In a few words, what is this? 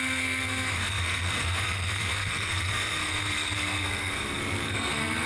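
quad bike engine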